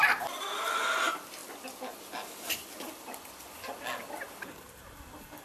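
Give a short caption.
Domestic fowl calling in several runs of quick, repeated notes.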